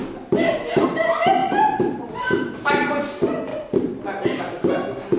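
Indistinct voices of several people talking, with a few sharp knocks or taps scattered through.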